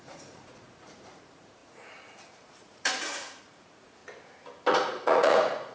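A ratchet and socket on the bumper mounting nuts, clinking and clanking against steel. There is a sharp metal clank about three seconds in and a louder run of clanks near the end.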